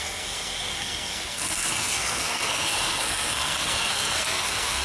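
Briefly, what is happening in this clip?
Hornby OO gauge 14xx model tank engine and its coaches running along the layout track.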